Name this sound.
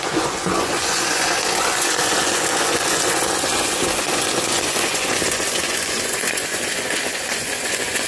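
frying pan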